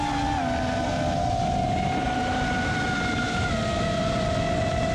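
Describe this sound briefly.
Brushless motors and propellers of an x210 FPV quadcopter, heard from its onboard camera, whining over a rush of wind. The pitch glides up and down with the throttle.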